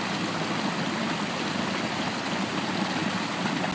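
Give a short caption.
Small stream running and splashing over rocks and a little drop, a steady rushing of water.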